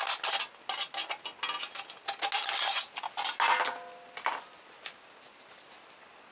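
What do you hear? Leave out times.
Scissors cutting through the thin aluminium wall of a drinks can.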